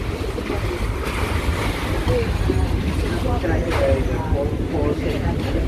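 Choppy lagoon water lapping against a waterfront terrace and moored gondolas, with wind noise on the microphone.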